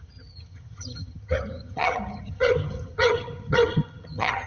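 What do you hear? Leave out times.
Dog barking.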